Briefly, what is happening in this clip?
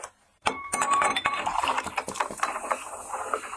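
Lightly carbonated grapefruit juice drink poured from a plastic bottle into a glass over ice: liquid splashing.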